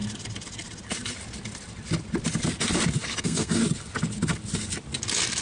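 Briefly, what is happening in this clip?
Reflective bubble-foil insulation sheet crinkling and rustling as it is handled and pressed against a windscreen, in irregular bursts.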